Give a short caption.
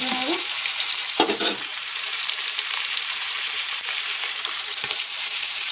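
Pumpkin-flower fritters in rice batter frying in hot oil in a steel kadai: a steady sizzle, with a few clicks and scrapes of a metal spoon turning them in the pan.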